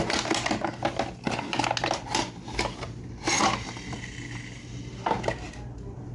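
Plastic blister pack and card toy box crinkling and clicking as they are handled and opened: a dense run of small clicks over the first three seconds, then a few sharper separate clicks as a plastic toy is turned over in the hands.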